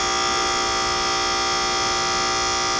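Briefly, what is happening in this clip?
Aquarium air pump running on mains power: a steady electric hum.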